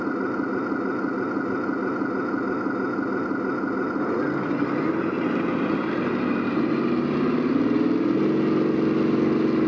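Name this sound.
RC tank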